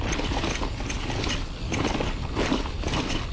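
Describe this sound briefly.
Mountain bike descending a rough trail at speed: tyres over dirt and roots, with the chain and frame clattering and rattling and wind buffeting the microphone as a low rumble.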